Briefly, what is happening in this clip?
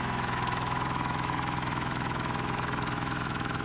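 Two-wheel power tiller's single-cylinder diesel engine running steadily under load as it hauls a loaded trailer through deep mud.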